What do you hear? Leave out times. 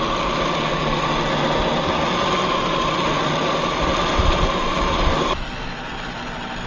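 Scale RC off-road truck's electric motor and gearbox whining steadily over rough crunching from the tyres on the ground.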